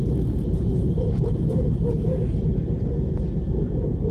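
Steady low rumble of a moving Moscow Central Circle electric train heard from inside the carriage: wheels running along the rails at speed.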